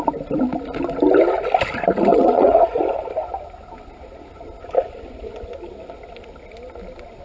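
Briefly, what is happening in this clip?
Muffled water sound heard through an underwater camera: a low rumble of moving water with scattered small clicks.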